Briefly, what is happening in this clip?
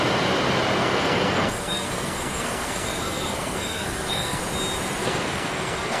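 Steady din of a truck assembly plant: machinery and conveyor noise with a few faint steady tones.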